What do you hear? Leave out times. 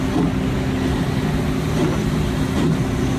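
Narrow-gauge steam locomotive Rio Grande Southern No. 41 approaching at low speed.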